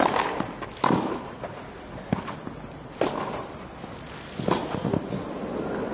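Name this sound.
tennis ball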